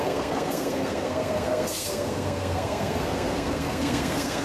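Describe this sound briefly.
Autorack freight cars rolling past on the rails: a steady rumble and rattle of wheels and car bodies, with sharp clicks now and then.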